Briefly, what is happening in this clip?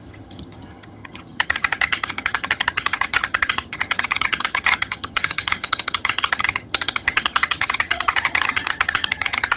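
Continuous typing on a mechanical keyboard with Kailh BOX Arctic Fox click-bar clicky switches, in a modded Keychron Q1 with a polycarbonate plate and PBT keycaps: a dense stream of crisp clicks.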